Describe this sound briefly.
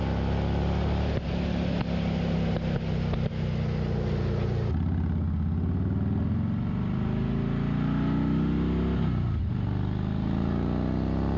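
Harley-Davidson Heritage Softail Classic's V-twin running through Vance & Hines Big Shots Long exhaust pipes while riding, heard from on the bike. The engine note rises again and again as the bike pulls through the gears, dropping back at each shift; there are two shifts in the latter half.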